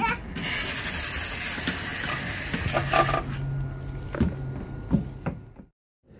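Toy cars clattering and knocking on a wooden deck over a steady hiss. The sound cuts out completely for a moment near the end.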